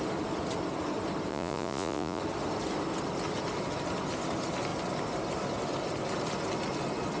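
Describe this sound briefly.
Claas Lexion 8800 combine harvester running steadily while harvesting maize with its corn header: a dense, even drone of engine and machinery.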